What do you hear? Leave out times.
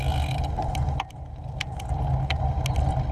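Bicycle tyres rolling over a rough path: a steady low rumble with scattered ticks and rattles.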